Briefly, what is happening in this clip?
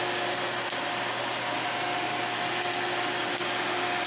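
Calutech drum coffee roaster running with its cooling tray: a steady machine drone and hum under the swish and rattle of roasted beans being swept by the stirring arms over the perforated screen.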